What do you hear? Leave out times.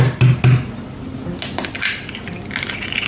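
Eggs tapped against the rim of a ceramic bowl to crack them, in two quick runs of about six taps each, with single knocks and the crackle of shells being pulled apart between them.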